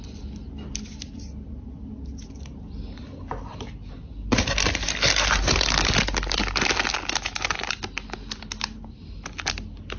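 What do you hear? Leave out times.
Tissue paper and a paper gift bag rustling and crinkling as the bag is unpacked by hand, in bursts.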